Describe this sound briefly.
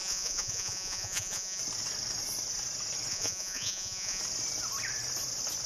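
Steady high-pitched drone of insects, with scattered short bird calls over it.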